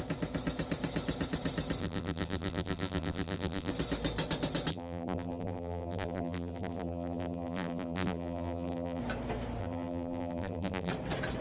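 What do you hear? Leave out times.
An HWX68 SB40 silenced box-type hydraulic breaker on a small excavator hammers rock in rapid, even blows.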